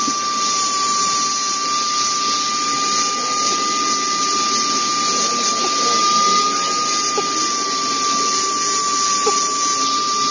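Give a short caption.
Handheld mini grinder (rotary carving tool) with a small burr running at high speed while carving wood, giving a steady high whine that wavers only slightly as it works.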